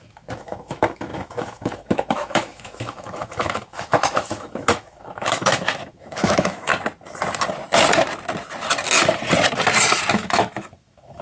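A Funko Pop figure's cardboard box being opened by hand and the figure taken out: a busy run of clicks, scrapes and crinkling cardboard and plastic. It grows busiest about two-thirds of the way through, then dies away near the end.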